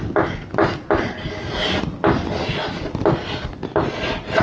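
Chalk writing on a chalkboard: scratchy strokes of the chalk on the board, broken by about six sharp taps as the chalk strikes the surface.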